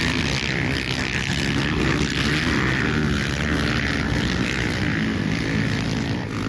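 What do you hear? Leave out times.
Motocross dirt bike engines revving hard on a dirt race track, the engine notes climbing and dropping in pitch as the bikes accelerate, shift and pass. The sound breaks off abruptly several times where the footage is cut together.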